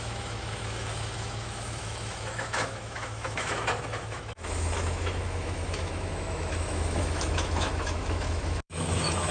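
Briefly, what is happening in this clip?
Heavy diesel earthmoving machinery, an excavator and bulldozer at work, running steadily under load, with a faint high whine that wavers in pitch. The sound breaks off abruptly and resumes several times.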